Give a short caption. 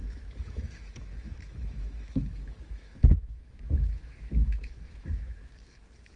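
Wind rumbling on the microphone while choppy water slaps against a kayak hull in uneven thumps, with a couple of sharper knocks.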